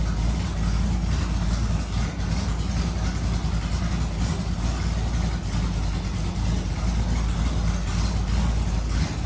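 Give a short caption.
Carbureted 406 small-block Chevy V8 running cold on open headers, a loud steady rumble just after its first start.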